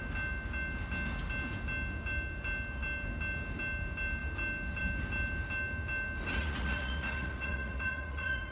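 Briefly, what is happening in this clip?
Auto Train enclosed auto carrier cars rolling past with a low rumble, under the steady ringing of a railroad grade-crossing bell.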